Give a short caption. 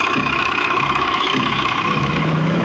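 Heavy military vehicle engines running.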